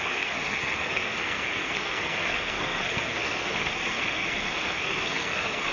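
Water from many fountain jets spraying up and splashing back down, a steady rushing of water.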